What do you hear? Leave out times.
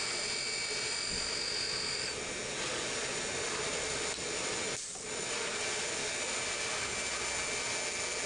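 Valve refacing machine's grinding wheel running, grinding the face of a Fiat 1200 engine valve.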